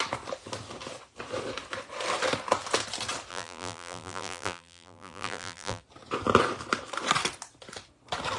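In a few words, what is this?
shrink wrap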